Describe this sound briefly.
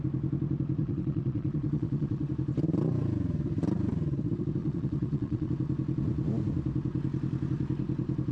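Sport motorcycle engine idling steadily. The engine note swells and dips a few times as traffic passes.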